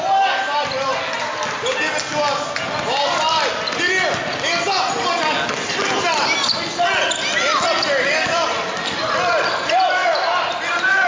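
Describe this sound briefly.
Indistinct voices of spectators and players echoing through a gym, with a basketball bouncing on the hardwood court during play.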